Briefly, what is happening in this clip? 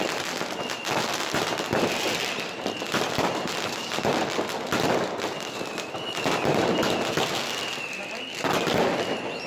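New Year's Eve fireworks and firecrackers going off in dense, irregular volleys of bangs and crackles, with a wavering high-pitched tone underneath through most of it.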